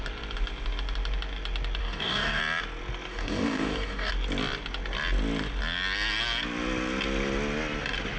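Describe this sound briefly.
Dirt bike engine running under load on a trail, its revs rising and falling with the throttle.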